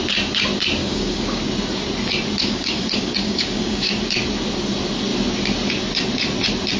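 Short scratchy strokes of a tool working along the edge of a fingerboard's grip tape, trimming off the excess, in quick runs of several strokes with brief pauses between.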